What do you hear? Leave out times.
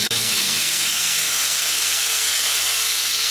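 Lister Stablemate cattle clipper's electric motor running steadily on a test run after its cord was fixed and its gear cleaned and relubed, with a high, hissing whir.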